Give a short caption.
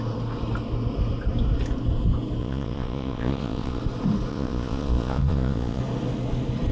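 A motorboat's engine idling with a steady low hum.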